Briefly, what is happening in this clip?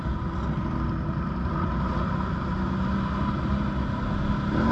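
ATV engines running as the quads wade through deep muddy water.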